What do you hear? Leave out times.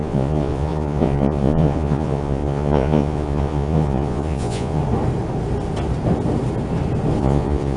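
Running noise of a train heard from inside the carriage: a steady low rumble of wheels on rail, with irregular clicks and clacks over rail joints and points.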